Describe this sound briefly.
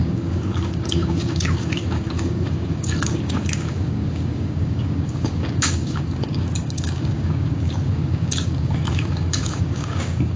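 Close-miked chewing, smacking and biting of a person eating seafood-boil crab, with scattered sharp clicks and crackles over a steady low hum.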